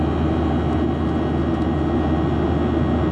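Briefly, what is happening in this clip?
Steady jet engine and airflow noise inside an airliner cabin during the climb after takeoff, with a few faint, steady high tones over a deep, even roar.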